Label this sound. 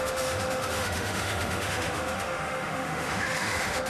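spinning machine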